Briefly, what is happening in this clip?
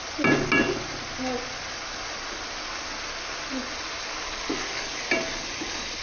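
Spiced masala paste and shrimp sizzling in a nonstick wok as it is fried down (bhuna), stirred and scraped with a wooden spatula. A few sharp knocks of the spatula on the pan.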